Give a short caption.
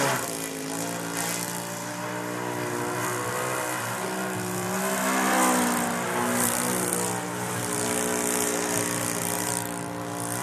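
Mojo 60 radio-control model airplane's engine and propeller running in flight overhead, its pitch rising and falling several times as the plane manoeuvres.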